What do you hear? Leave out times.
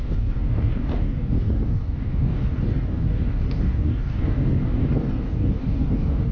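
Wind buffeting the microphone of a handlebar-mounted GoPro action camera on a moving bicycle, a steady loud low rumble.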